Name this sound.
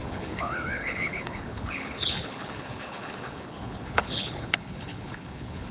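animal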